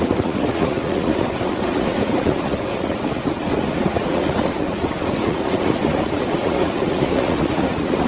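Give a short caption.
2016 Yamaha AR240 boat running steadily under way at wakesurf speed: engine hum under the rush of water churning in the wake, with wind buffeting the microphone.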